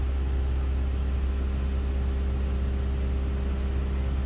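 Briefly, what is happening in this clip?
Steady, loud drone of a light aircraft's piston engine and propeller heard from inside the cockpit in flight.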